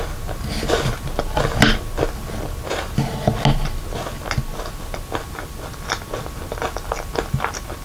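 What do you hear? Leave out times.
Close-miked eating sounds of a bowl of strawberry ice cream and snacks in milk: chewing and crunching, broken by frequent short sharp clicks.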